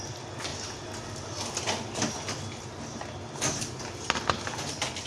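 A dog at its plastic bowl: scattered small clicks and clinks, with a sharp pair about four and a half seconds in, over a steady low background hum.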